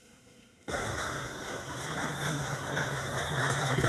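A motor vehicle's engine running. It cuts in suddenly about a second in and its pitch rises slightly.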